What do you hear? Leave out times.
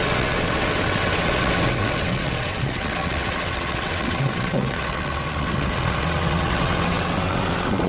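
Diesel engine of a 1989 John Deere 410C backhoe loader running steadily. Its pitch steps up and down several times as the backhoe boom and loader are worked.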